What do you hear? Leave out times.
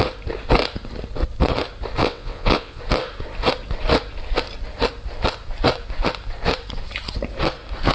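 Shaved ice crunched and chewed in the mouth.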